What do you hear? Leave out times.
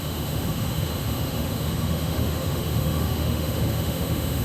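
Two-extruder cascade plastic pelletizing line running: a steady, loud machine drone with a strong low hum and a few steady high whining tones.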